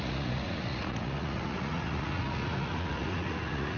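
Steady rumble of road traffic, an even wash of engine and tyre noise with no single vehicle standing out.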